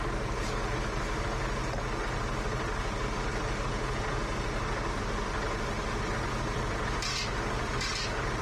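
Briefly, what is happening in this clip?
A truck's diesel engine idling with a steady low hum during refuelling.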